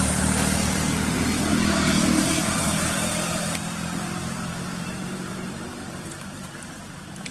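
A motor vehicle's engine running, loud at first and fading gradually over several seconds, as if passing and moving away.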